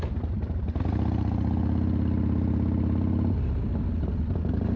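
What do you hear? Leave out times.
A Harley-Davidson V-twin motorcycle engine, likely a 1997 Dyna Low Rider, runs steadily close to the microphone.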